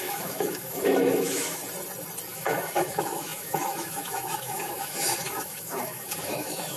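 Spatula stirring a thick, simmering okra curry in a nonstick pan: soft wet scraping and sloshing with irregular knocks against the pan, the sharpest about two and a half seconds in.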